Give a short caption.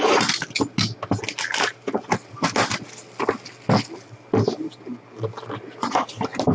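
Hands handling and opening a cardboard trading-card box: irregular clicks, taps and scrapes of cardboard and plastic, with short rustles.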